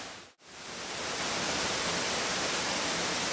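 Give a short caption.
Steady rush of a waterfall pouring into a pool.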